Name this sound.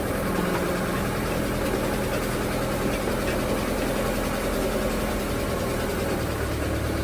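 vehicle engine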